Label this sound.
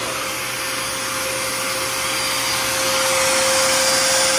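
vacuum cleaner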